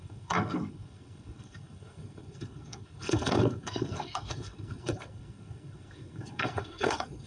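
Hard plastic air filter box lid and panel air filter being lifted and handled in a Volkswagen Amarok's engine bay: a few separate plastic knocks and scrapes, the loudest about three and a half seconds in, with quieter rustling between.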